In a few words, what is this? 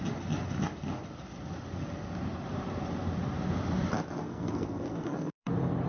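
race truck engine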